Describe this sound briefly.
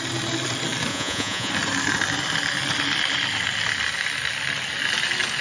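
Model railway prairie tank locomotive 4589 running along the track with a coach train, its electric motor whirring over a steady hiss of wheels on rail.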